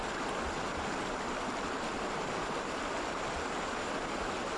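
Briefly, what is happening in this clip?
Shallow river rushing steadily over stones and through riffles.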